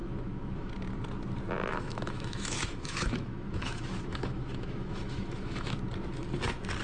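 Cardboard shipping box being pried and torn open by hand: the flaps scrape and tear, with sharp snaps about three seconds in and twice near the end, over a steady low hum.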